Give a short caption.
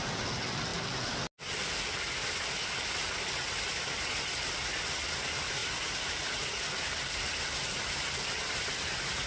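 Steady rain falling on garden foliage, an even hiss without letup.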